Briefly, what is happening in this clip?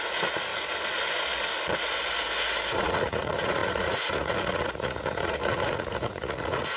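Heron 'Funk Festival' F1 cone fountain (red-base firework volcano) burning.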